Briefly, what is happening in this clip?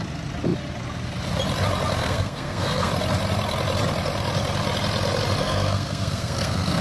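Diesel tractor engines running steadily under load: a Sonalika DI 750 III hauls a loaded sand trolley through soft, rutted sand, with a Powertrac tractor running close behind.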